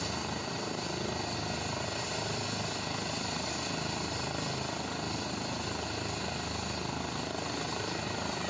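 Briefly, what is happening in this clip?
Eurocopter EC135 twin-turbine air-ambulance helicopter running on the ground.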